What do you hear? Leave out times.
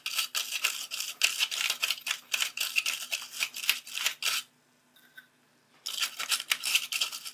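Toothbrush bristles scrubbing vinegar onto the corroded metal spring contacts of a plastic battery compartment, neutralising alkaline battery leakage.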